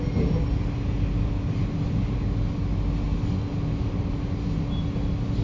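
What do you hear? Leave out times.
Interior sound of a Kawasaki–CRRC Sifang C151A MRT train pulling into a station platform and slowing: a steady low running rumble with a held hum.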